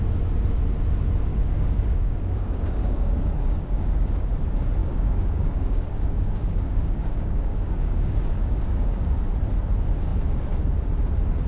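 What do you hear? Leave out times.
Steady low rumble inside the cab of a motorhome driving at highway speed: engine, tyre and wind noise.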